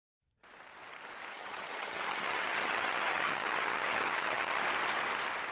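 Audience applauding, starting suddenly under a second in, swelling, then dying down near the end.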